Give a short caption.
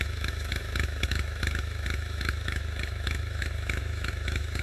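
Walk-behind snowblower's engine running steadily under load as it clears snow.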